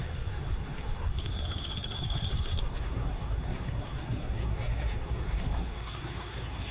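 Outdoor countryside ambience: a steady low rumble under a thin, steady high whine, with a short rapid high trill about a second in.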